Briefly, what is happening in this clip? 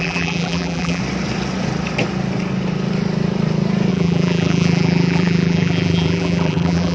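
Street traffic.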